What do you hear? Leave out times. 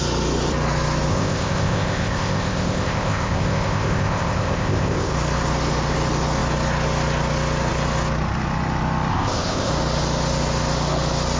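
Gas-engine pressure washer running steadily under load, with the hiss of its high-pressure water jet spraying onto wooden deck stairs.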